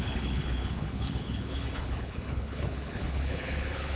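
Road traffic heard from a moving two-wheeler: a steady low engine and road rumble under a mix of surrounding traffic noise.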